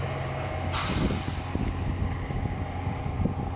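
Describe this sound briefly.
JR East GV-E400 diesel-electric railcar pulling away from the platform.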